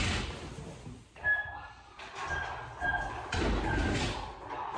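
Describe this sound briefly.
Irregular knocks and thumps of movement on foam floor mats as the trainer and puppy shift about, with short high squeaks in runs of three or four.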